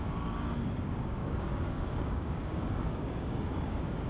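2022 Honda CB500F's parallel-twin engine pulling under acceleration at road speed, with a slight rise in pitch in the first second. Wind rushes over the microphone with a heavy low rumble throughout.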